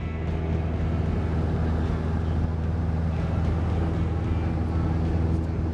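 Piston engine and propeller of a small high-wing light aircraft droning steadily in flight, heard from inside the cabin: an even, deep hum.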